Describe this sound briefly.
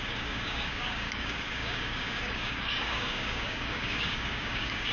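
Steady low engine rumble mixed with indistinct crew voices, with a few short clanks as metal stage truss is loaded into a semi-trailer.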